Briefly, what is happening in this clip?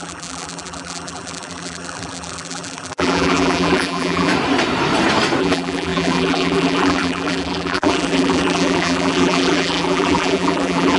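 A moving caboose heard from its open end platform: steady loud running noise of the wheels clattering on the rails, with rattling of the car.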